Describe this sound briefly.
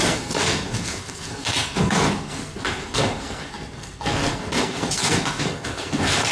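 Corrugated cardboard box and its packing tape being torn open by hand.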